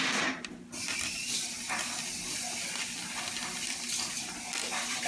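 A brief loud rush of noise at the start, then a faint steady hiss with a few light clicks of a budgerigar's beak on a plastic-coated paper clip.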